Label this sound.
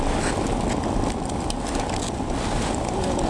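campfire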